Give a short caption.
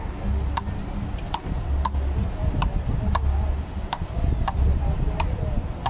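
Frescobol rally.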